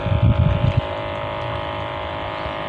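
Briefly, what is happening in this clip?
A steady motor hum that holds several fixed pitches.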